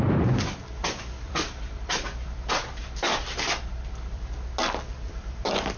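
A steady noise cuts off about half a second in. After it comes a run of sharp knocks or clicks in a small room, unevenly spaced, about one or two a second.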